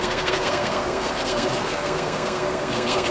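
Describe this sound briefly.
Graphite pencil sketching on drawing paper: light scratching strokes that come in short, irregular runs.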